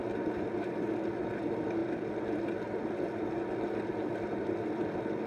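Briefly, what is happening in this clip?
Youngyangwang baby-food porridge maker running with a steady motor whir as its blade grinds the food inside.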